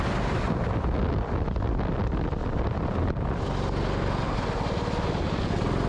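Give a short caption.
Go-kart engine running continuously under power, its pitch shifting a little with speed, mixed with heavy wind noise on the microphone.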